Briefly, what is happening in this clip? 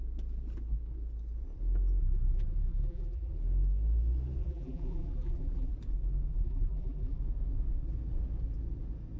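Car on the move, heard from inside: a loud low rumble of engine and road noise that swells and eases, with the engine's pitch drifting up and down.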